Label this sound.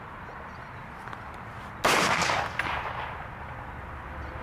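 rifle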